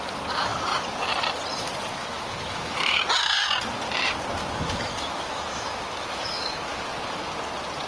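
Macaws squawking: several short calls, with a louder call about three and a half seconds in, over steady background noise.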